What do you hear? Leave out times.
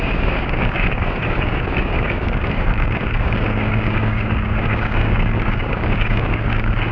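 Motorcycle engine running at a steady cruising speed.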